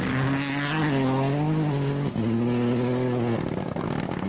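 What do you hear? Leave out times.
Rally2 cars' turbocharged 1.6-litre four-cylinder engines at full attack, one after another, revving hard and dropping back through quick gear changes and lifts, with gravel spraying from the tyres.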